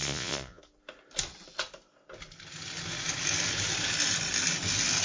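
Märklin 3091 BR 18 H0 model steam locomotive running on metal track, its AC motor and gears whirring. About half a second in it stops, a couple of clicks follow as the transformer is turned back to reverse it, and it runs again the other way.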